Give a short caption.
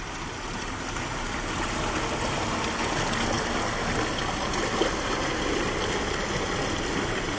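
Steady rush of stream water with the electric motor and gears of a Traxxas TRX-6 6x6 RC rock crawler whining as it climbs the rock.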